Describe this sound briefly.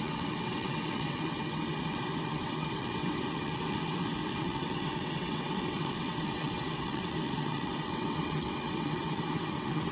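Gas brazing torch running with a steady rushing hiss as its flame heats the copper tube joints at a refrigerator compressor.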